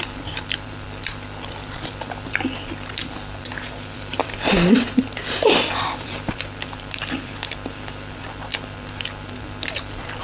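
People chewing and biting mouthfuls of chocolate cake, with many small scattered clicks and two brief louder sounds about halfway through.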